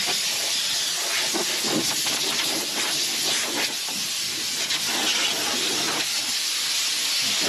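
Compressed-air blow gun blowing out a vehicle cab: a steady, loud hiss of air that cuts off abruptly near the end.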